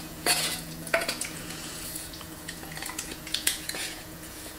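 A spatula scraping thick condensed cream of chicken soup out of a metal can into a mixing bowl: a few light clicks and scrapes of the spatula against the can rim and bowl, the clearest about half a second and a second in.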